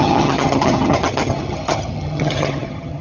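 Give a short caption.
High-revving performance engine being free-revved on the spot, over and over: quick blips and longer pulls that climb and drop back, with sharp exhaust pops and crackles as the revs fall.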